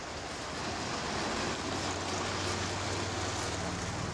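Model railway goods train running fast past on the layout, its wheels rattling and rumbling on the track, with a low steady hum that comes in about a second in and grows stronger near the end.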